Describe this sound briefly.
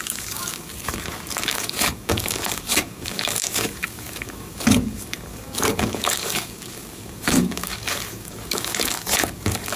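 Hands kneading and pressing a large lump of slime mixed with clay: sticky crackling and clicking as it is squeezed and folded, with a few louder pops.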